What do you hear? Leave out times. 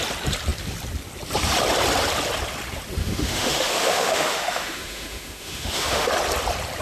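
Small Baltic Sea waves washing onto a pebbly sand beach.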